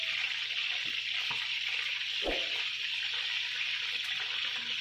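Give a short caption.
Hot oil sizzling steadily in a frying pan as eggs fry inside bitter melon rings.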